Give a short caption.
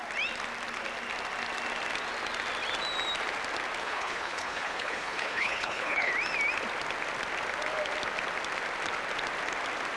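Large concert-hall audience applauding.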